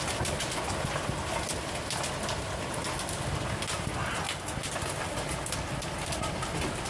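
Steady rain falling on a garden and a brick path just after a hailstorm, an even hiss scattered with many sharp ticks of drops striking.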